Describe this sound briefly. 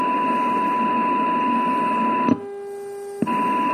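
AM audio from a software-defined radio running Linrad, tuned to signal-generator test carriers.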